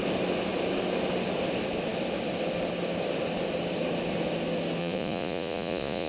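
Vehicle engine running at cruising speed over steady wind and road noise; the engine note eases off about five seconds in.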